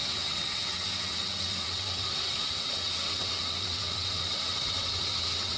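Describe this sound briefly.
Large sawmill circular saw running steadily with a high whine while ripping a slab of wet rain tree wood.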